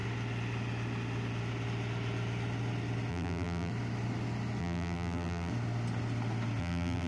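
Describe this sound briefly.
Case IH JX75C tractor's diesel engine revved up and held at high, steady revs while pulling a stuck truck out of the mud on a tow strap.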